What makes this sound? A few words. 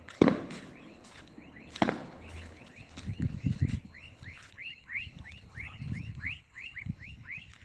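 frog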